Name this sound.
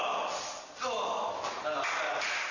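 voice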